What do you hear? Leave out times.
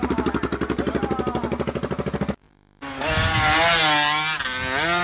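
An engine ticking over with a fast, even pulse. After a short break, a two-stroke racing motorcycle goes by at speed, its engine note rising and falling repeatedly as the rider works the throttle and gears through the bends.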